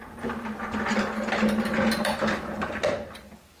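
Small swivel castors under a heavy two-speaker guitar combo amp rolling across a tiled floor: a steady rumbling rattle with many small clicks, and one sharp click about three seconds in.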